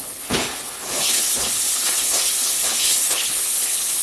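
A knock, then vegetables, red and green bell pepper strips, sizzling steadily in hot coconut oil in a sauté pan. The sizzle starts about a second in as they go into the pan, with a few faint clicks of stirring.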